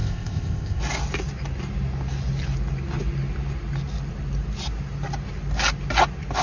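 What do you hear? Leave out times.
Plastic fork scraping and scooping food in a foam takeout container: a few short scrapes.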